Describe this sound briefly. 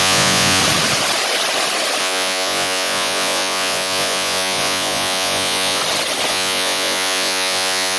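Creek water cascading over rocks at the top of a waterfall: a steady rushing flow.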